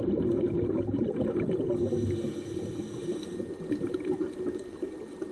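Water heard from under the surface: a steady bubbling, gurgling rush with scattered small clicks.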